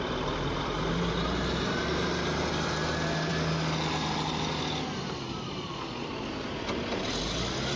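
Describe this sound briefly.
Cat 980C wheel loader's diesel engine running and revving up under load several times as the loader manoeuvres. A whine rises and falls in pitch with each rev.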